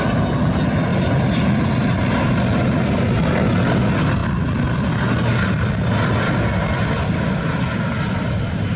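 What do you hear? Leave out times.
Boeing 767 twin-engine jet airliner landing.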